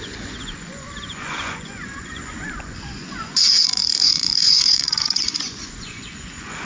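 Spinning reel buzzing for about two seconds with a rapid, high clicking as a hooked wallago catfish is played on the line, with shorter bursts near the end.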